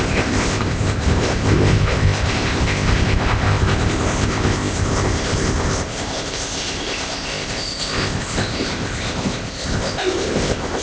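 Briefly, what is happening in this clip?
CSX freight train passing close by, its wheels rolling loudly and steadily over the rails.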